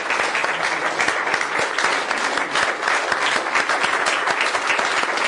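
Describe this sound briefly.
A roomful of people applauding.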